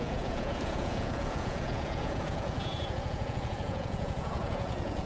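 Royal Enfield Hunter 350's single-cylinder engine running as the bike is ridden at low speed, a steady low pulsing exhaust note under a rush of noise on the microphone.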